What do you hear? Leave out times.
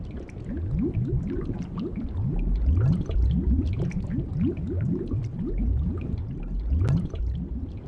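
Underwater water sounds.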